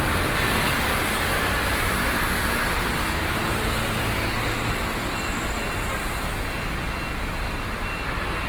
Liaoning St., Zhongshan Dist. - in the streets
Traffic Sound, Walking in the streets, Various shops sound
Taipei City, Taiwan, 2 May 2014, 12:06